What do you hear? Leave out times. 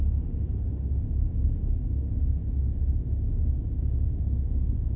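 Car driving along city streets.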